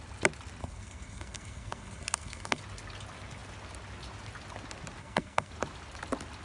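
Rain falling with a steady hiss, and irregular sharp drips of water hitting hard surfaces close by, a few a second at most.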